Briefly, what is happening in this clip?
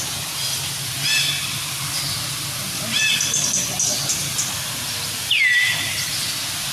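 Birds calling: short repeated chirps, high clicky trills, and two whistles that fall in pitch.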